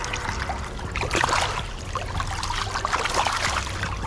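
High river water rushing close to the microphone, with irregular splashes throughout and a low rumble underneath.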